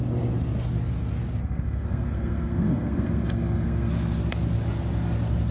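A light propeller plane's piston engine idling, a steady low drone, with two faint clicks about a second apart around the middle.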